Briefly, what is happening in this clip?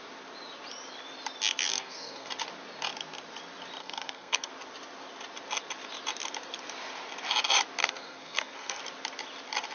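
Plastic cable ties being pulled tight around ficus roots.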